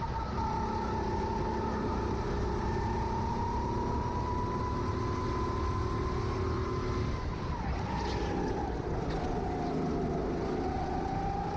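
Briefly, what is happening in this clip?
Rental go-kart engine heard onboard, running hard around the track, its pitch rising and falling with the throttle through the corners.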